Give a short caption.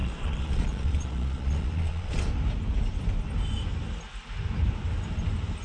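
Goods truck driving on a highway, heard from inside the cab.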